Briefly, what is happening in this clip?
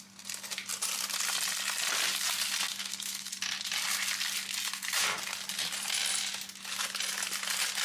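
A plastic LEGO parts bag crinkling as it is handled and torn open, with small LEGO pieces clicking and rattling inside and onto the table.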